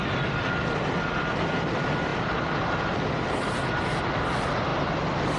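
Jet turbines of a turbine-powered hoverboard running: a steady, loud rushing noise with a high whine in it.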